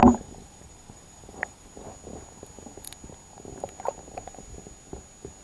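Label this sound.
fish splash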